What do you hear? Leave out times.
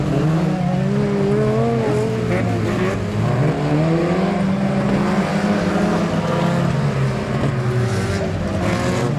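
Autocross race cars running on a dirt track, their engines repeatedly revving up and dropping back as they accelerate and lift off through the course.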